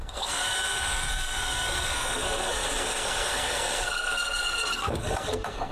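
Cordless drill boring through the plastic wall of a 55-gallon drum. Its motor whine holds one steady pitch for about five seconds, then turns uneven and stops after one more short run near the end.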